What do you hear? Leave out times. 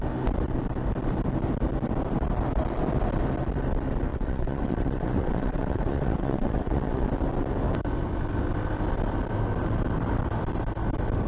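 Yamaha LC135's single-cylinder four-stroke engine running at steady highway cruising speed, mixed with wind rushing over a helmet-mounted microphone.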